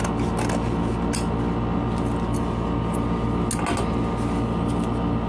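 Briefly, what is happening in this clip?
Fabric scissors snipping through heavy canvas in a run of short, separate cuts over a steady hum.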